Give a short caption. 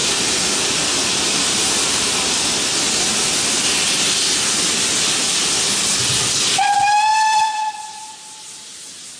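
Steam whistle of BR Standard Class 4 tank locomotive 80078.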